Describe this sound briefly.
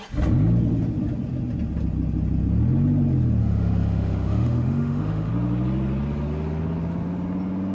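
Buick 215 aluminum V8 in a 1956 Volkswagen starting.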